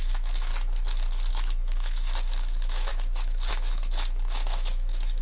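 Foil wrapper of a 2024 Topps Series 2 baseball-card jumbo pack crinkling and tearing as it is ripped open by hand, a dense run of quick, irregular crackles, over a steady low electrical hum.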